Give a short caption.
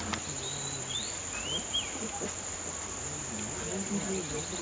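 Steady high-pitched drone of insects in the surrounding forest.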